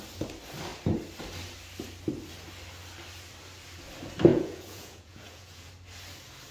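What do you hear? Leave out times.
Scattered knocks and bumps on bare pine floorboards as a person in knee pads moves about on the floor, with a rag rubbing over the boards in between.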